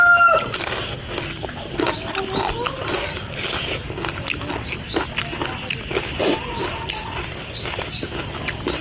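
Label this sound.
rooster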